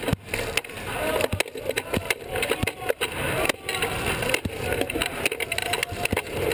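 Sports wheelchair rolling fast over a hardwood court, heard from a camera mounted on the chair: a steady rolling rumble with many sharp knocks and clatters from the chair frames and wheels.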